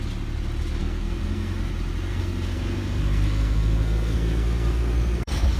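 Open-sided safari vehicle driving on a dirt road, heard from inside: a steady engine rumble that rises in pitch and gets louder about three seconds in as it picks up speed. A brief dropout near the end.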